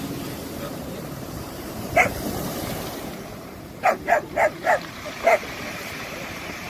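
White German Shepherd barking: a single bark about one and a half seconds in, then a quick run of five short barks a little past the middle. Underneath is a steady rush of waves on a pebble shore.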